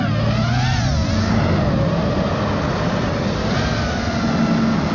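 FPV quadcopter motors and propellers whining, the pitch swinging up and down with the throttle, over steady rushing wind and prop noise.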